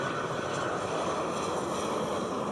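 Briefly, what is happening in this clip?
Boeing 737 jet airliner passing with its engines running.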